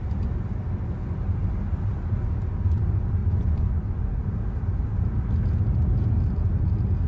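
Steady low rumble of a car driving along a road, with engine and tyre noise heard from inside the moving car.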